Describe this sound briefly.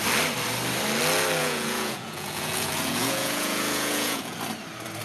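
Monster truck engine revving hard, its pitch rising and falling in several surges.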